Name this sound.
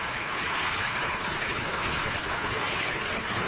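jet airliner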